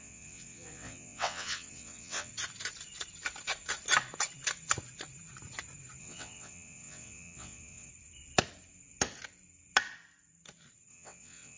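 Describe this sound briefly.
Knife strokes scraping and knocking against a catfish and a wooden cutting board: scattered sharp knocks.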